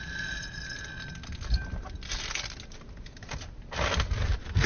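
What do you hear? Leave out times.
Plastic piping bags crinkling and rustling as they are handled and squeezed over a glass dish.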